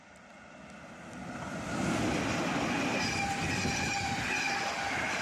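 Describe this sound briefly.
An electric-hauled intercity passenger train approaches and passes at speed.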